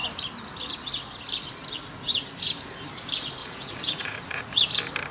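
Small songbirds chirping: a steady run of short, high chirps, about three a second, over faint outdoor background noise.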